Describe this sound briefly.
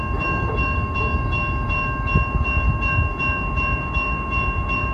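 Railroad crossing warning bell ringing with rapid, even strokes as the crossing signals activate.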